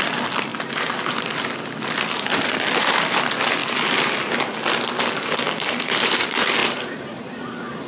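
Plastic packaging of a hair bundle crinkling and rustling as it is handled and opened, with many small crackles; it grows louder in the middle and quietens near the end.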